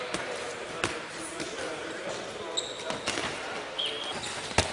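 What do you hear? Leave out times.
Handballs bouncing and thudding on the wooden floor of a large sports hall, scattered throughout, with players' voices chattering in the background.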